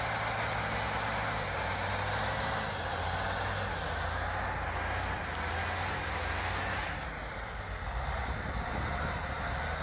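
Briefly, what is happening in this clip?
Logging truck's heavy engine running steadily, with a high whine on top.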